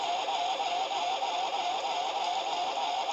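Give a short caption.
Electric starter cranking the 2006 Huskee's small engine: a steady whine that wavers quickly with each compression.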